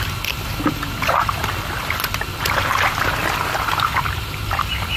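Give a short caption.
Hands groping through shallow muddy water and wet leaves: small splashes, sloshes and scattered sharp taps.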